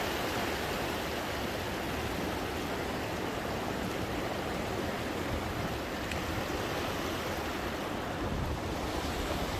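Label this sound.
waterfall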